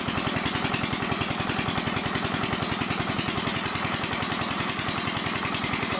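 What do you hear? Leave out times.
Diesel engine running steadily, driving the water pump for jet-drilling a well.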